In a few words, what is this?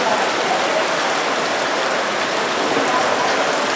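stream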